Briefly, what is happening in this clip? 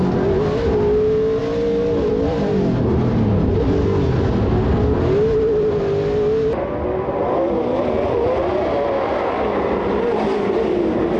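Pro 4 off-road race truck engine running loud and low inside the cockpit.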